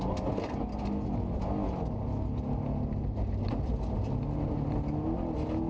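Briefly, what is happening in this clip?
Subaru Impreza 2.5 RS rally car's flat-four engine heard from inside the cabin, revving up and down as it is driven hard on a dirt stage.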